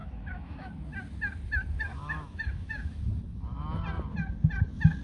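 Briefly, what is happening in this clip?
Farmyard fowl calling over one another: rapid runs of short, high chirping notes.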